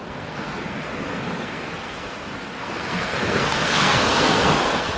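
Small waves washing onto a sandy shore: a steady wash of surf that swells into a louder surge about three seconds in and eases off near the end.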